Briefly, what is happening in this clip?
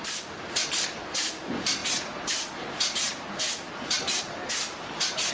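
Two-cavity soap stamping machine running.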